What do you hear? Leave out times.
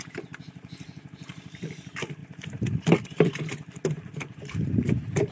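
Water splashing and trickling from a fine mesh fishing net full of live fish being lifted and emptied, with many short flapping splashes.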